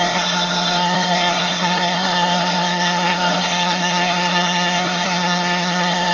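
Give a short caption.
Laser light show projector's small beam-scanner motor running at slow speed, giving a steady low hum with fainter steady higher tones above it.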